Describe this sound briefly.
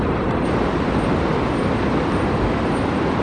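Steady rush of a swollen, fast-flowing river.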